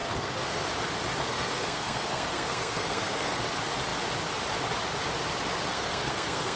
茅埔坑溪, 南投縣埔里鎮桃米里 - sound of water streams
sound of water streams, In Wetland Park
Zoom H2n MS+XY
Puli Township, 桃米巷11-3號, 11 August, 06:49